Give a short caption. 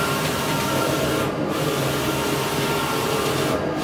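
Roland wide-format inkjet printer printing on vinyl film, its print-head carriage sweeping across the sheet.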